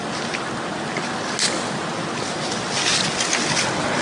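A single sharp slap about one and a half seconds in as a G10 tanto knife slashes into a plastic-wrapped pork target, followed near the end by faint crinkling of the plastic wrap as it is handled.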